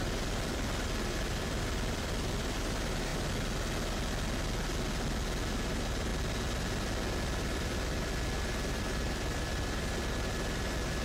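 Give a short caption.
Helicopter in flight heard from inside the cabin: a loud, unchanging drone of the engine and rotor.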